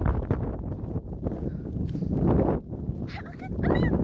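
Wind buffeting the microphone, a steady low rush, with short bits of a person's voice near the end.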